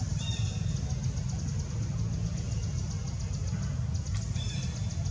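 Forest ambience: a high insect chorus pulsing in a rapid, even rhythm over a steady low rumble. Two brief high calls come about half a second in and again near the end, with a single click just after four seconds.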